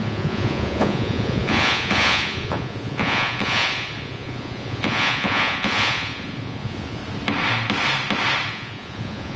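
Hand hammer striking metal work on a workbench, sharp taps mostly in pairs, repeated about every two seconds, during the resealing of a hydraulic boom cylinder.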